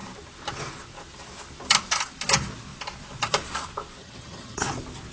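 A scattering of faint, short clicks and light rubbing as push-on spade connectors are fitted onto the terminals of a washing machine heating element.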